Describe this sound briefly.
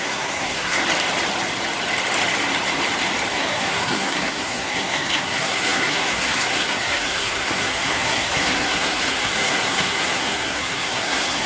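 Heavy rain pouring steadily onto a flooded street and parked cars, an even hiss that holds level throughout.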